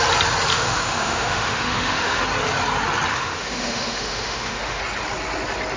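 Model train running by: the locomotive's small electric motor whirring and its wheels rolling on the track. It is louder in the first half and drops to a quieter running noise after a cut about three and a half seconds in.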